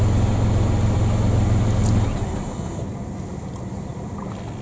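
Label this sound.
car engine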